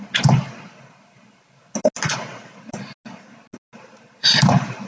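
Computer mouse clicks in three short clusters about two seconds apart, the last the loudest, from selecting vertices in a 3D modelling program.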